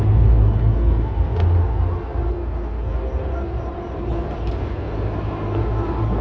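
Distant fireworks: a continuous low rumble of overlapping booms, with a few faint sharper pops.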